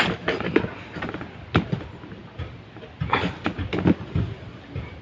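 Handling noise from a phone being held and moved into place: scattered light knocks and clicks, the sharpest a tap just after the start and a small cluster about three to four seconds in.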